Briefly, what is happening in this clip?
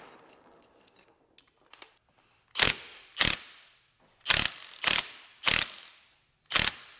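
Cordless impact wrench running in bursts on a coilover shock's spring compressor and top nut.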